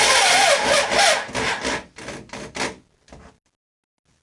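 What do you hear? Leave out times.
Corded drill driving self-drilling truss screws through plexiglass into the crib rail.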